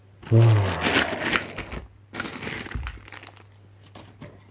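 Cardboard shipping box and its paper packing being handled and crumpled. The rustling comes in two spells over the first three seconds, then fades to a few small sounds.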